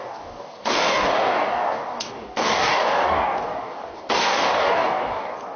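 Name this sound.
pistol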